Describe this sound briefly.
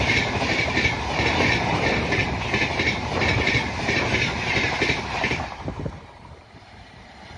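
Express train of LHB coaches passing close at high speed, about 130 km/h, behind a WAP7 electric locomotive: a loud rush with a rapid, even clatter of wheels over the rail joints.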